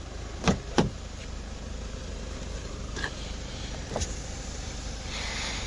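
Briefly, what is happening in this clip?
Car doors of a Kia Morning hatchback being handled.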